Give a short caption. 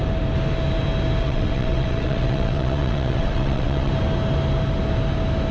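Helicopter engine and rotor running steadily in flight: a loud, constant drone with a low rumble and a steady whine above it.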